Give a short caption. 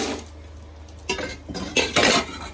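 Kitchen tap running steadily into the sink, with a couple of knocks.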